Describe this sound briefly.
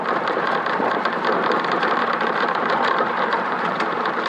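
Miniature railway train running along narrow-gauge track.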